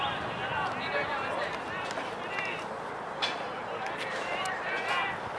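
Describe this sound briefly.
Indistinct voices: chatter and calls from people around the ground, too faint or distant for clear words, over steady outdoor background noise.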